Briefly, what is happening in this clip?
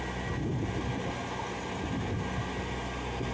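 Rice combine harvester's diesel engine and threshing gear running steadily, a constant mechanical drone while grain is bagged at its outlet.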